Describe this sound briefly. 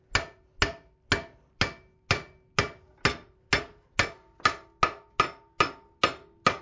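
Blacksmith's hammer striking wrought iron on an anvil.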